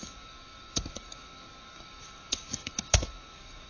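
A few separate laptop keystrokes and clicks, about half a dozen spread over a few seconds, the loudest about three seconds in.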